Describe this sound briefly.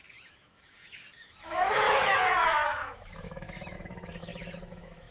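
Elephant calling.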